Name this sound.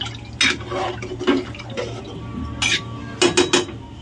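spoon and pot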